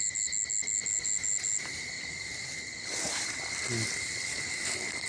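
Night insects calling: one in rapid even high pulses, about five a second, which stops about one and a half seconds in, over another's steady high drone. From about two and a half seconds in, grass rustles and footsteps as someone pushes through the vegetation.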